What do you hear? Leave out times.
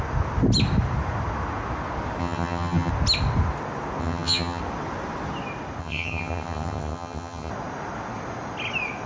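Female northern cardinal giving about four sharp, quick chip notes.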